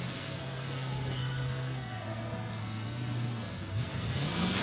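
Half-scale monster truck engine running at a steady low speed, then revving up near the end as the truck accelerates on dirt.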